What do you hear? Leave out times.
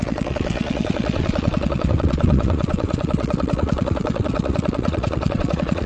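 Bullock Supreme 1/2 HP stationary engine from the 1930s running steadily, with a fast, even exhaust beat.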